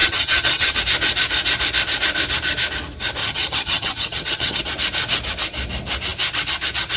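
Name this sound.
sandpaper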